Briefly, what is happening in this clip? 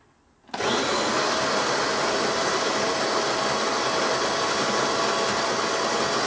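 De'Longhi ECAM22.360.S bean-to-cup coffee machine starting a brew cycle.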